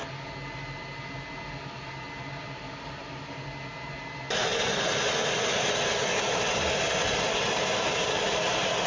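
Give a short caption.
M1A1 Abrams tank's gas-turbine engine running as the tank drives up into a transport aircraft's cargo hold: a steady whine and rumble.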